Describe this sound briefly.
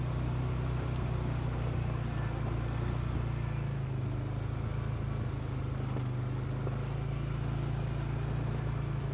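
Off-road vehicle's engine running at a steady, low, even speed, a constant drone with little change in pitch.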